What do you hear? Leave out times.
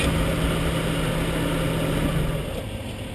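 Honda car driving, heard from a camera mounted low on the outside of the body by the wheel.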